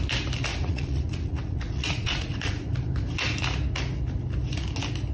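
A tarot deck being shuffled by hand: cards sliding and slapping against each other in an irregular run of soft clicks and rustles, with a few sharper snaps.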